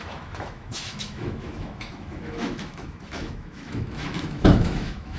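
Clunks and knocks of a floor jack being let down under a car's rear wheel, with one heavy thump about a second before the end.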